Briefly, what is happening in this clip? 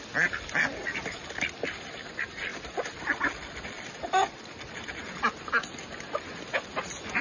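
Domestic ducks giving short, scattered quacks while they feed from a bowl of grain.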